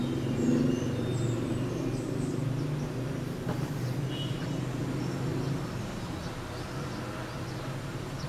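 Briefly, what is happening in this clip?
Steady low background hum.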